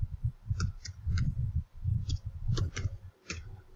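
Computer keyboard keystrokes as an email address is typed: a run of irregular, separate key clicks with dull thumps under them.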